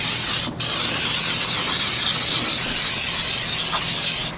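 Aerosol spray can hissing in long, steady bursts, with a short break just under a second in and another near the end.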